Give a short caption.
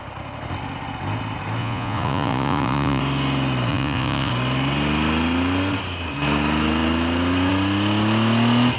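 Triumph Trident T150V's air-cooled three-cylinder engine running as the bike is ridden, its revs rising and falling several times as it pulls away and accelerates.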